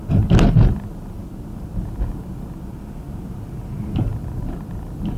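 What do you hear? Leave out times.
Road noise inside a moving car: a steady low rumble with scattered knocks and thumps.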